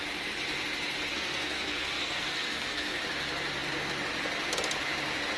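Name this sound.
machine hum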